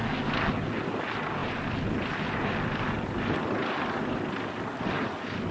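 Helicopter rotor and engine drone, steady, mixed with wind rumbling on the microphone.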